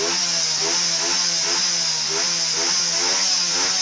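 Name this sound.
motorcycle engine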